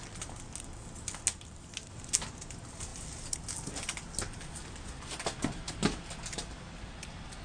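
Someone chewing crunchy rolled corn tortilla chips (Takis) close to the microphone: irregular crisp crunches and clicks.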